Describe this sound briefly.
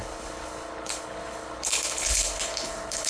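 Foil wrappers of 2022 Rookies and Stars football card packs and their cardboard box crinkling and rustling as hands handle and open them, in two bursts of scratchy crackling, over a faint steady hum.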